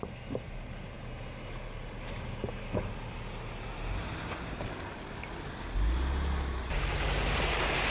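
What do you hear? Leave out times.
Jeep Grand Cherokee Trailhawk running low and quiet at a crawl.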